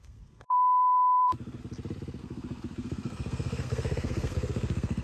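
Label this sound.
motorcycle engine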